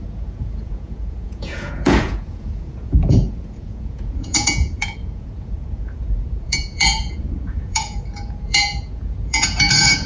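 Metal teaspoon stirring tea in a glass mug, clinking against the glass again and again in the second half, each clink ringing briefly. Two duller knocks come earlier.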